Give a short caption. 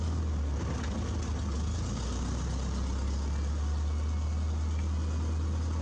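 Cessna 152's Lycoming O-235 four-cylinder engine catching just after start.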